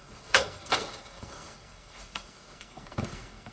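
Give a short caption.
Hot hard-boiled eggs set into a ceramic bowl, knocking against the bowl and each other.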